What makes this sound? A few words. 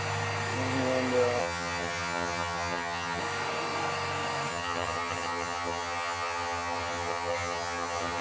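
heat gun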